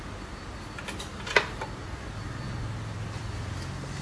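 Two sharp clicks, one about one and a half seconds in and one near the end, from shoe-cabinet parts being knocked and fitted together by hand during assembly. A steady low hum runs underneath.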